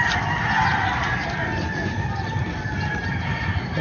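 A rooster crowing: one long drawn-out call at the start that trails off over the next couple of seconds, over a low steady rumble.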